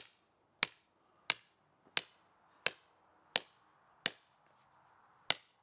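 Hammer driving a half-inch steel rebar stake into hard ground: nine sharp, ringing metal-on-metal blows in a steady rhythm about two-thirds of a second apart, with one short pause just past the middle.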